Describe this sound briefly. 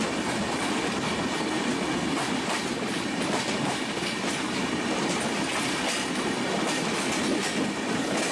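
Passenger train in motion heard from on board its LHB coach: steady rumble and rattle of the wheels on the rails, with clickety-clack over the rail joints.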